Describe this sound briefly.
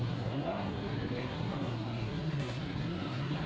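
Arc welding thin sheet steel with a stick electrode: a steady crackle from the arc over a continuous low hum, with voices faint in the background.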